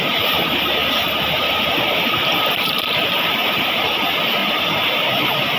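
Steady rush of water running over rocks, with a faint click about three seconds in.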